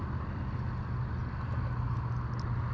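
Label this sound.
engine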